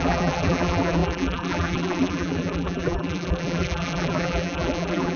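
Ocean surf breaking and washing up a sandy beach, with wind noise on the microphone.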